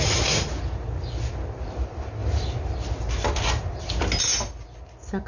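Tableware being handled on a table: a scrape near the start, a few light knocks, and a sharp clink about four seconds in.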